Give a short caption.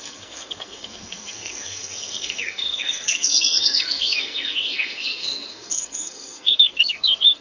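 Birds chirping in several bursts of high, quick twittering, with trills and falling runs of notes.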